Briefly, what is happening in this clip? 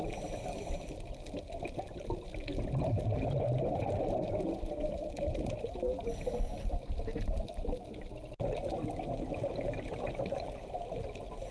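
Scuba diver breathing through a regulator underwater.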